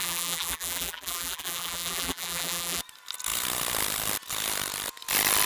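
Flat metal hand file rasping along the edge of a hardwood stool top, in about nine quick push strokes, each under a second, with short breaks between them.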